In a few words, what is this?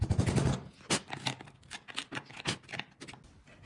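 hand tool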